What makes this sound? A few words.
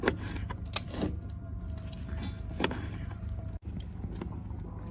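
clicks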